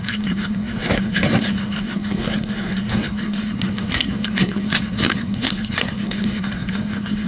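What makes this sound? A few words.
guinea pig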